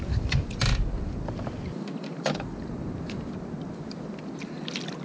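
Water and wind rumbling against a kayak, loud for about the first two seconds and then quieter, with light clicks and knocks of a fishing rod and reel being handled. There is one sharper click about two and a half seconds in.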